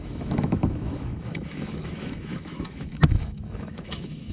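Baitcasting reel being cranked on a chatterbait retrieve, with rustling and scattered clicks of tackle handling on a plastic kayak. There is one sharp knock about three seconds in.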